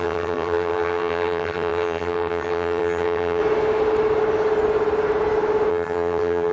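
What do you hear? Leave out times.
Diesel passenger train running along the track and moving away, a steady rumble carrying one constant hum that slowly fades.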